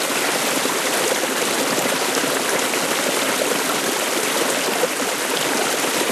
streamlet/stream
river, stream, streamlet, water